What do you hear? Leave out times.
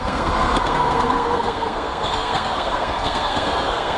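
A ChS2T six-axle DC electric locomotive passes with a passenger train.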